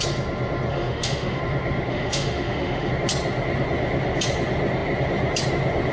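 EMD F7 diesel locomotive's V16 two-stroke engine running with a steady low rumble and a faint steady whine, while a sharp tick repeats about once a second.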